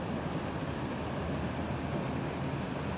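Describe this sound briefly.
Steady, even rumble and rush of a boat under way, heard from its open deck.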